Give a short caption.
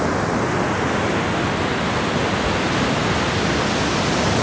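Ocean surf breaking on a beach: a steady wash of foaming water.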